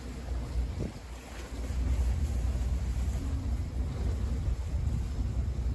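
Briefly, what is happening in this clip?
Wind on the microphone over the low, steady rumble of the Garinko-go III icebreaker moving through drift ice, with a few short knocks and cracks of ice breaking and striking the hull.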